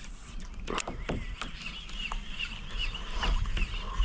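A bird chirping in a quick series of short high notes, about four a second, with a sharp click about a second in.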